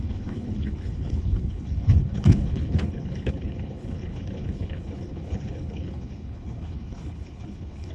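Lake water sloshing around a bull caribou wading through the shallows, over a low steady rumble, with a few sharp knocks and one louder thump between one and a half and two and a half seconds in.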